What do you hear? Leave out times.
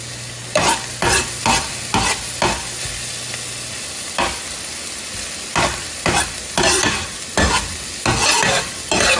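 A stainless steel spoon scrapes and knocks against a nonstick frying pan while stirring minced garlic and onion in a little hot oil, over a soft sizzle as they brown.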